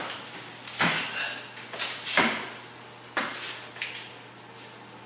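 A removed truck door being set down on a metal stand: a series of about six metallic clanks and knocks over a few seconds, each ringing briefly.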